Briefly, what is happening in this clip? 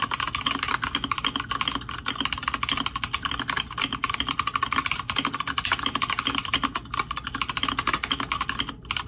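Fast, continuous typing on an Alice-layout split mechanical keyboard with lubed, filmed, retooled Cherry MX Brown switches and SA-profile keycaps in a frosted acrylic case.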